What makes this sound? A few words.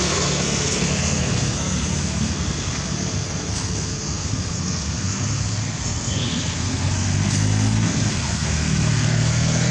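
motor vehicle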